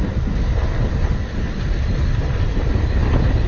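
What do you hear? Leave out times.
Steady low rumble of riding a fixed-gear bicycle along a concrete sidewalk: wind buffeting the camera microphone and tyres rolling, with a few faint ticks.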